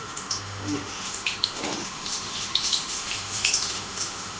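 Fish steaks coated in masala shallow-frying in hot oil in a steel pan: irregular crackling and spitting pops over a steady low hum.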